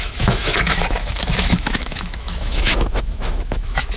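Plastic parts bags and a cardboard box crinkling and rustling as parts are handled by hand, with a sharp knock about half a second in.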